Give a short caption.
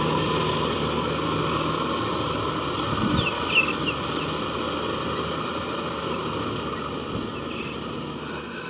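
Kubota M6040SU tractor's four-cylinder diesel engine running steadily under load.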